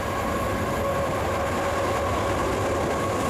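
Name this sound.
train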